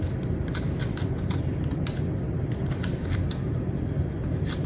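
Small, sharp metallic clicks, irregular and in little clusters, from a hex key turning and re-seating in small screws being threaded into a paintball marker's aluminium frame.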